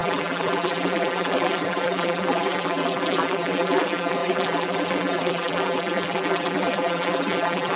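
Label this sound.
river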